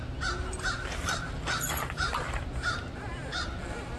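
Crows cawing, a series of short calls about two a second, over a low steady rumble.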